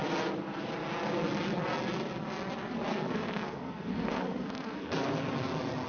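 F-22 Raptor's twin Pratt & Whitney F119 turbofan engines in a flying display: a loud, continuous jet roar with layered engine tones, shifting abruptly in level a few times.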